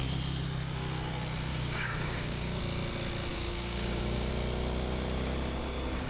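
Classic racing sidecar outfit's motorcycle engine running under way, its note shifting up and down with engine speed.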